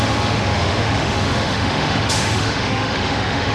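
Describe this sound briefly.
BNSF diesel-electric locomotives hauling a double-stack intermodal freight train pass by: a steady low engine drone with a faint whine over the rumble of wheels and cars on the rails.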